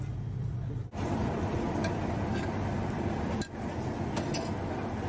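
Steady loud rushing kitchen noise with a low hum, changing abruptly twice, with a few light clinks of metal or glass.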